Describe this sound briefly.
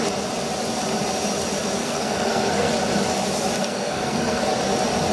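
Kärcher WD 2 shop vacuum running steadily with a thin high whine over its motor noise, its hose nozzle sucking up garden soil, gravel and workshop floor grit.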